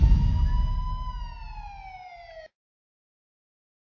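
A single siren wail that rises a little and then slides down in pitch over a fading low rumble, cutting off abruptly about two and a half seconds in.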